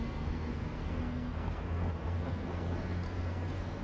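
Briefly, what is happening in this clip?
City street traffic on a busy avenue: cars and motorcycles driving past.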